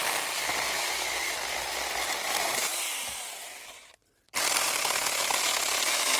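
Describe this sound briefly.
Saker mini cordless electric chainsaw cutting through dry branch wood, the chain running under load.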